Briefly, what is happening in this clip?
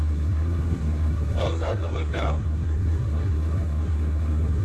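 Tomei 2.2-litre stroker SR20DET turbocharged four-cylinder engine idling with a steady, loud low hum.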